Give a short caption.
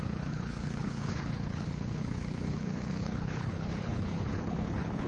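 Racing kart's engine running hard, heard from on board: a steady drone whose pitch rises and falls a little with speed through the corners, over a constant rush of noise.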